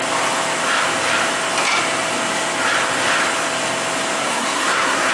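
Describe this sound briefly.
Daewoo ACE-H100 horizontal machining center running a short program. A steady whine comes from the turning spindle and drives.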